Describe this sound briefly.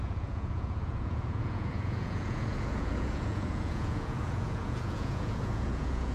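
Honda Twister 250F motorcycle riding on a highway: wind noise and engine sound on the rider's microphone, with road traffic around.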